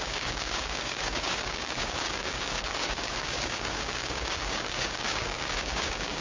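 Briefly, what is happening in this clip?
Surface noise of an old radio transcription recording: steady crackle with dense ticks and clicks over hiss and a low hum, with no voice.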